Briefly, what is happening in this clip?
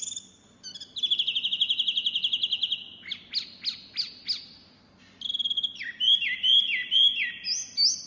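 Caged wambi mini songbird singing: quick strings of sharp repeated chirps in ever-changing phrases, some pitched higher and some lower.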